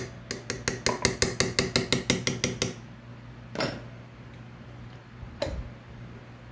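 Metal spoon clinking rapidly against a glass jar while scooping out pepper sauce, about seven sharp clicks a second for some three seconds, then two separate knocks.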